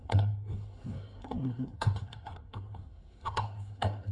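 Several separate sharp clicks and taps from small parts of a model tractor being handled, over a steady low hum.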